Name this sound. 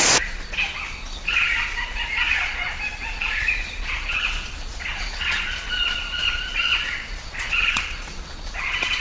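rain and birds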